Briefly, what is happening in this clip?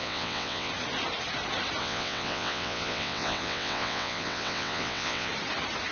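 Hailstorm with heavy rain: a dense, steady hiss of falling precipitation, thick with small sharp ticks of hailstones striking the ground and nearby surfaces.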